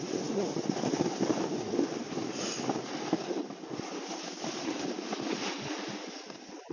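Snowboard sliding and scraping over the piste snow, with wind buffeting the microphone; the noise eases off near the end.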